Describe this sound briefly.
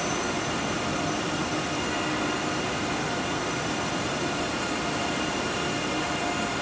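A double ICE 3 high-speed electric train rolling slowly out of the station: a steady rolling rumble of the wheels with several steady tones from its electric drive, and a light wheel squeal.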